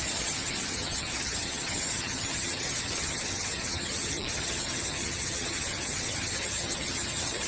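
Steady, even hiss of flowing stream water, with a faint low bump about four and a half seconds in.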